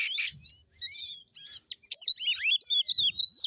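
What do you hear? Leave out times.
Oriental magpie-robin singing.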